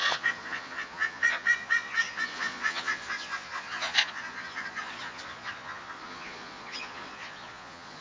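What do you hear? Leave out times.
Macaws calling.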